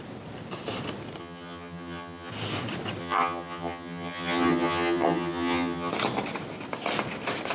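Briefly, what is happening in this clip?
Thick Stark origami paper rustling and crinkling as hands press and flatten its box-pleated accordion folds, with a few sharp crackles along the way. A faint low hum comes and goes underneath.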